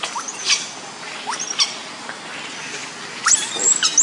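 Infant macaque giving short, high-pitched squeaks, each a quick upward sweep, repeated at irregular intervals, with a louder cluster of calls near the end.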